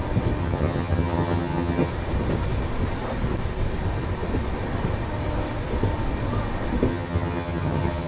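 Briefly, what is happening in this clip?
Express train running at speed, heard from an open coach doorway: a continuous rumble of steel wheels on the rails, with faint ticks of the wheels passing rail joints.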